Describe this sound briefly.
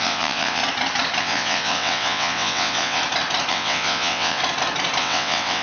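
2003 Harley-Davidson Fat Boy's Twin Cam 88B V-twin idling steadily through Vance & Hines aftermarket pipes.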